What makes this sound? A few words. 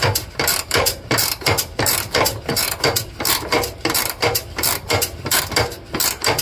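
ratchet wrench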